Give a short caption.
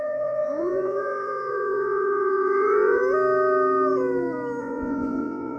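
Several arctic wolves howling together.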